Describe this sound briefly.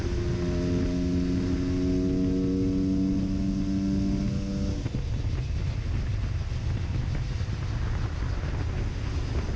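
Husqvarna WRE125 two-stroke single-cylinder engine running under way, its note slowly rising in pitch and breaking off a few times. Heavy wind and road rumble lie over it.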